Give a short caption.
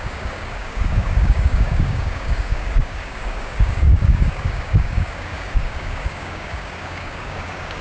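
Shallow river rushing steadily over a stony, gravel bed. Several bouts of low rumble on the microphone come over it.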